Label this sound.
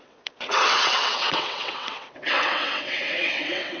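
lightning effect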